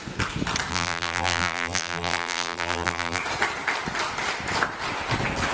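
A small group of people applauding, a dense uneven patter of handclaps.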